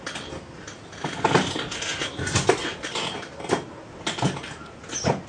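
Small birds calling from the stone eaves: a string of short, sharp chirps about a second apart, with a couple of high thin chirps near the end.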